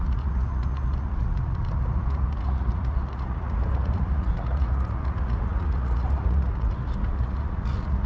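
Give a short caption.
Steady wind buffeting the microphone and the rolling rumble of wheels on a paved path during a ride, with many faint ticks and rattles throughout.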